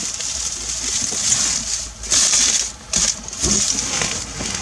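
Dry grass stems rustling and crackling as a gloved hand handles a bunch of them, in several short, uneven rustles, the loudest a little after two seconds in.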